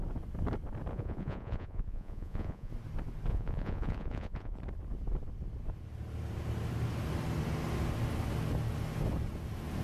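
A prawn trawler's engine runs with a steady low hum while wind buffets the microphone. About five and a half seconds in, the buffeting gives way to a steady rushing hiss over the engine.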